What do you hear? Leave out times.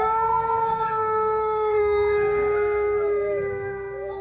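Wolves howling in chorus.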